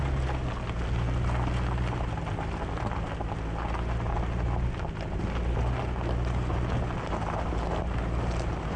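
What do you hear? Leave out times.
Toyota RAV4 TRD Off-Road driving slowly over a rocky dirt trail, heard from beside the front wheel: the tyres crunch and pop over gravel and stones, with several louder crunches, over wind rumble and a low steady drone.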